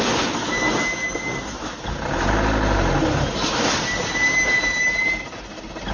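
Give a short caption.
Mitsubishi Canter dump truck's diesel engine working as the truck drives slowly over a rough dirt track.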